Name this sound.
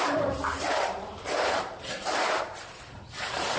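trowel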